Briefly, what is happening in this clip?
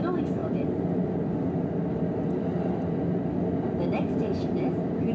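Cabin noise inside a JR East E231 series electric commuter train running at speed: a steady low rumble of the wheels on the rails, with occasional faint clicks.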